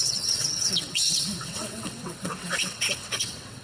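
A small bird's high, wavering trill in the first second. Crisp rustles of dry leaf litter come from monkeys shifting and handling an infant, one about a second in and a few more near the three-second mark.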